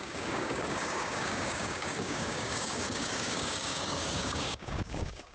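Loaded plastic ice-fishing sleds being dragged over snow: their hulls slide and scrape with a steady, grainy hiss that stops suddenly about four and a half seconds in.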